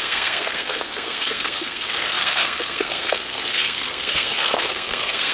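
Gloved hands mixing marinated chicken pieces into flour in a large steel pot: thin plastic gloves crinkling and rustling against the coated chicken, with scattered small ticks. It gets louder near the end.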